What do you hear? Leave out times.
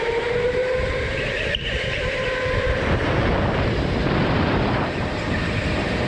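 Go-kart heard from onboard while lapping.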